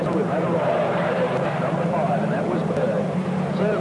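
Spectators chattering over a steady low drone.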